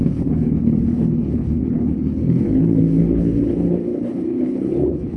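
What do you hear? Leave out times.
Vehicle engine running and revving.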